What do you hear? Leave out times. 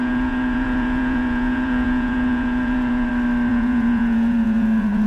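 Honda CBR1000RR SP Fireblade's 999 cc inline-four engine running under way, heard from a camera mounted on the bike.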